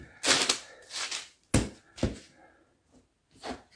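A few soft rustles and knocks of handling, with two sharp clicks about half a second apart near the middle.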